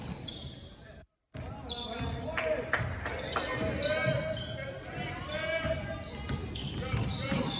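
A basketball bouncing on a hardwood gym floor during play, with voices from the court and stands echoing in the hall. All sound drops out briefly just before one and a half seconds in.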